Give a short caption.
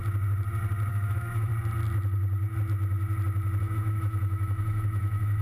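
Motorcycle engine running steadily at cruising speed, loud and close on the bike's own camera.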